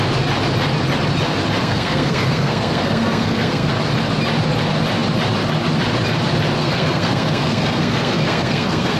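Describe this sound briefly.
Tea-sorting machinery running in a factory: conveyor belts and sifting and sorting drums make a steady, dense mechanical noise that does not let up.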